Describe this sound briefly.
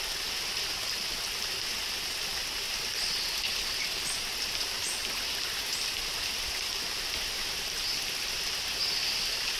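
Steady rushing of falling water from a waterfall, an even hiss without pauses.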